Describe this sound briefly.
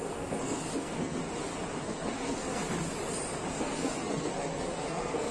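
Electric train running along the line, heard from inside the front of the car: a steady rumble with a low motor hum, and faint clicks of the wheels over rail joints now and then.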